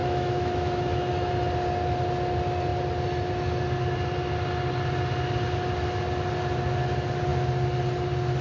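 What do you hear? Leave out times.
Loaded coal hopper cars rolling past on the rails with a steady rumble, under a constant whine from the train's GE diesel locomotives.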